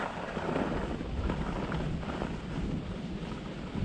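Wind rushing over a pole-mounted GoPro's microphone during a downhill ski run, with a continuous low buffeting rumble and the hiss of skis sliding over packed snow.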